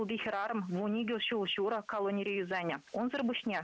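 A woman speaking over a telephone line, her voice thin and narrow as through a phone.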